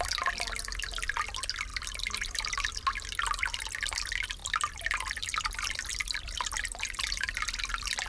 Kupiškis, Lithuania, stramlet
stramlet at the hillfort
Panevėžio apskritis, Lietuva, September 2022